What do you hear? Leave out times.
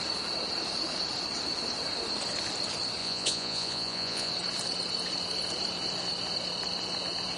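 Steady, unbroken chorus of crickets singing at night.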